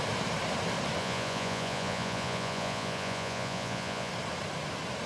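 Small rocky stream rushing and splashing over stones in little cascades: a steady rush of water.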